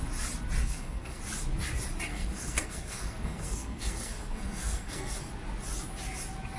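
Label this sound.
footsteps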